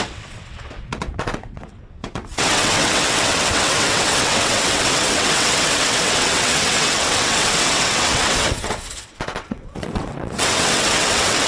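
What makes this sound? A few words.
minigun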